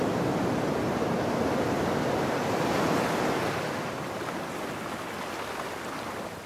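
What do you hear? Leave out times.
Ocean surf washing up the beach and swirling around rocks at the water's edge.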